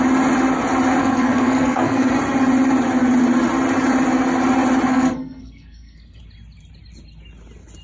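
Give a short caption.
A DIY truck-mounted crane's lift motor running with a loud, steady hum as it hoists a skid steer attachment.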